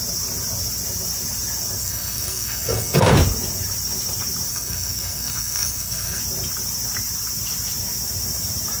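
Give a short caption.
Cat lapping soup from a bowl, faint licking ticks, over a steady high chirring of insects.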